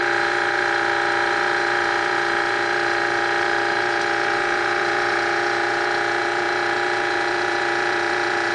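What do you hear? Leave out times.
Small model Stirling engine running fast.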